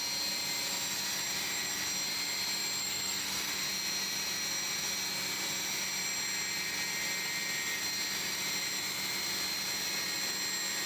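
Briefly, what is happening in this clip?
Steady hum and whine of running machine-shop machinery, with several constant tones and no change in level throughout.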